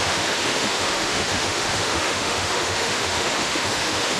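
Small waterfall and rocky brook rushing steadily, an even wash of falling water.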